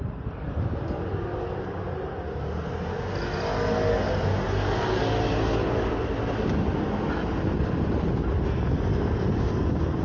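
Street traffic: a motor vehicle's engine running close by over a constant road rumble, growing louder over the first few seconds and then holding steady.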